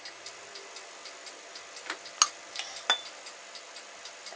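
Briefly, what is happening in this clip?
A few faint glass clicks, about five, from a small glass honey jar tapping the rim of a larger glass jar as honey is poured from one into the other.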